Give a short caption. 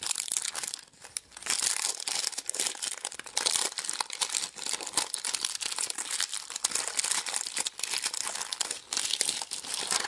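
Plastic wrapping crinkling and tearing as it is peeled off a giant plastic Easter egg.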